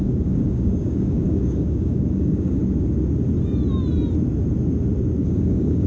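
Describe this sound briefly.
Steady, unbroken cabin rumble of a Boeing 737 in flight: engine and airflow noise heard from inside the cabin at a window seat over the wing.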